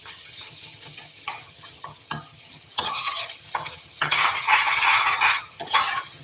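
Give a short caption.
Prawn masala stirred in a frying pan with a cooking utensil.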